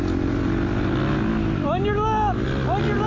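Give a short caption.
Off-road dirt bike engine running hard on a trail, heard from the rider's own bike, with heavy rumble over the microphone.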